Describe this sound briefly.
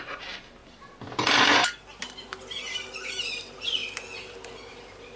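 Small plastic LEGO Technic parts and a rubber band being handled and fitted together: soft clicks and rubbing.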